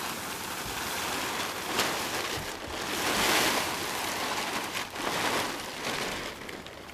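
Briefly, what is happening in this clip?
Plastic tarp rustling and crinkling in uneven surges as it is handled and dragged over and off a horse.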